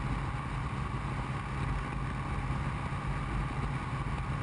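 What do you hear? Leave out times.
Open-cockpit biplane's piston engine and propeller droning steadily in cruise flight, with wind buffeting the microphone.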